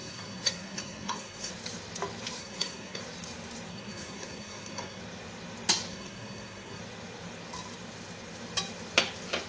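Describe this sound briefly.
Garlic sizzling in hot oil in a frying pan while a plastic spatula stirs it, scraping and clicking against the pan.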